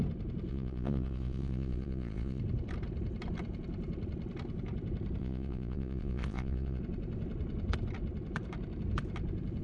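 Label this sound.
fishing gear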